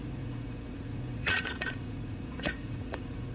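A steady low hum, broken about a second in by a sharp clink with a few smaller clicks trailing after it, then a second single clink about a second later and a faint tick after that.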